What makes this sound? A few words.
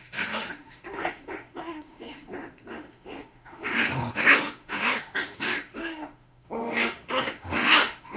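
puppy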